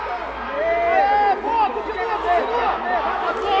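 Crowd of spectators shouting and cheering, many voices calling out over one another.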